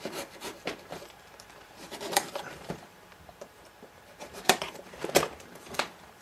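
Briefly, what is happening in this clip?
A folding pocket knife cutting the tape seals along the edge of a cardboard box: irregular scraping and clicking as the blade slits the seal.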